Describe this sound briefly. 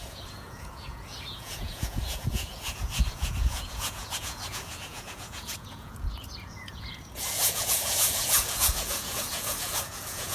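A paintbrush scrubbing paint across a stretched canvas in fast strokes.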